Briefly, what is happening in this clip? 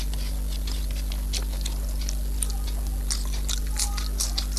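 Close-miked eating: scattered small wet mouth clicks from chewing rice and curry.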